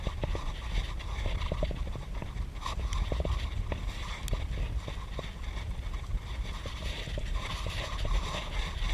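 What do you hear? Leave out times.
Wind buffeting a handlebar-mounted camera's microphone on a moving bicycle, a steady low rumble with road noise and scattered small clicks and rattles from the bike, sped up by half.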